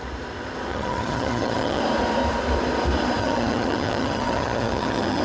Sound effects > Vehicles
tram-samsung-4
outside, vehicle, tram